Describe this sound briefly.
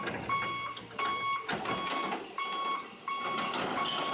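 Cans and bottles clatter into the side hopper of a Labrie Top Select recycling truck.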